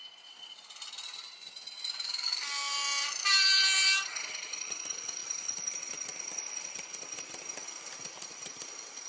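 Bachmann OO-gauge Class 20 model locomotive's sound decoder playing diesel engine sound through its small speaker as the model runs past, with a two-note horn blown about two seconds in, the second note louder. After the horn the engine sound carries on steadily with a high whine and fades slowly as the model moves away.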